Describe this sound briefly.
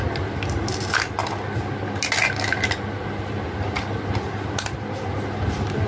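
Hard plastic toy fruit and vegetable pieces clicking and clacking as they are handled, cut apart with a plastic toy knife and set down. The sharp clicks come irregularly, over a steady low hum.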